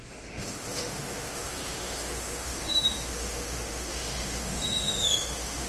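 Shower spray coming on about half a second in, then running as a steady hiss, with a few brief high squeaks around the middle.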